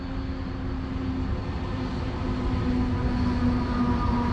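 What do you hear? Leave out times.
A train passing.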